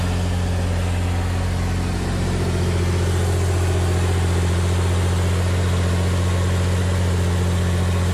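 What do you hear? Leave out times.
Massey Ferguson 8470 tractor's six-cylinder diesel engine running steadily under heavy load, pulling an eight-furrow plough, heard close to the exhaust stack.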